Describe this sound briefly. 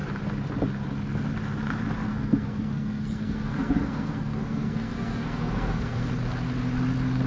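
Electric moped's motor whining steadily at low speed.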